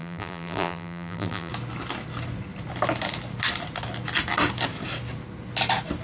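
Scattered clicks, taps and rustles of a trading-card box's packaging being handled as a promo card is worked free of its holder, sharpest around three and a half to four and a half seconds in. A faint steady low hum runs underneath.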